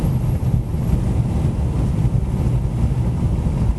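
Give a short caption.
Car driving on a city road: a steady low rumble of engine and tyre noise.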